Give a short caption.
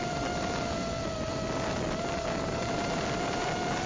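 A steady high whine holding one pitch, wavering slightly, over a constant hiss.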